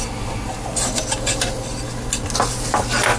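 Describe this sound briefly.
Hands handling and turning over a small amplifier circuit board with its metal end panel and sockets on a wooden bench.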